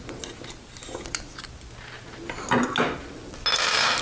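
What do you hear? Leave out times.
Small metal jewellery tools and parts being handled: light metallic clicks and clinks as a hand hole punch and a freshly punched copper disc are moved and set down.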